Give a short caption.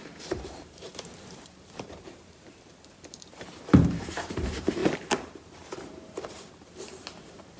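A Forma motorcycle boot being handled on a workbench: scuffing and rubbing of hands on the boot, with irregular knocks and taps.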